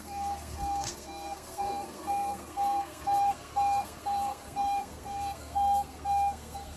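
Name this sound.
warning beeper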